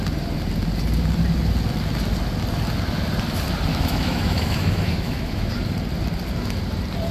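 Steady city street noise: a low rumble with an even hiss over it.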